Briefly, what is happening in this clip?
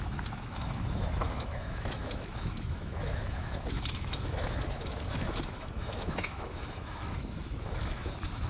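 Enduro motorcycle ridden through a special stage, heard from a rider-mounted camera: the engine running continuously under load, with wind buffeting the microphone and frequent short knocks and clatters.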